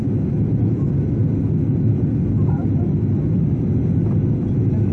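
Steady low cabin rumble of a Boeing 737-800 on final approach: its CFM56-7B engines and the rushing airflow heard from a window seat over the wing.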